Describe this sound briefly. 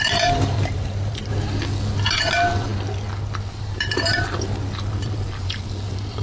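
Close-up eating sounds: a person chewing and crunching food, with a metal spoon clinking against a glass bowl now and then, over a steady low hum.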